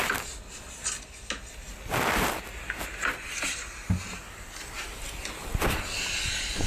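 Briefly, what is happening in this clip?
Handling noise of a phone being moved about and rubbed against fabric: scattered rustles, rubs and sharp clicks.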